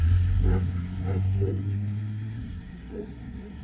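Vehicle engine running loudly for the first couple of seconds, then easing off, with a dog giving about four short barks over it.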